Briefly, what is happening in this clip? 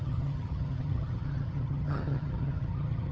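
Diesel truck engine idling steadily close by, with a few light clicks and rattles from the tow light bar and straps being handled.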